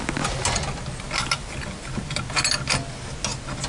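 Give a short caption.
Irregular light clicks and metallic clinks of brass and copper pipe fittings being handled and fitted onto a combi boiler's pipe connections.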